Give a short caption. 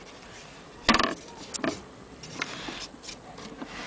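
Handling noise.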